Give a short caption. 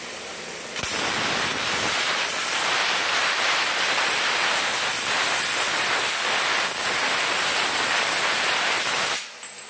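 Multipro CUT 120 plasma cutter cutting 1 cm steel plate.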